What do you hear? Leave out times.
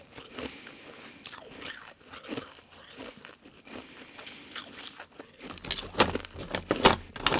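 Close-up crunching and chewing of carbonated ice, ice frozen from sparkling water, bitten and ground between the teeth in dense, loud crackling crunches.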